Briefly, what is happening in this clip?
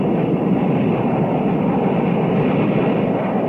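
Steam locomotive hauling a long freight train past, a steady, loud rumble of the engine and rolling freight cars.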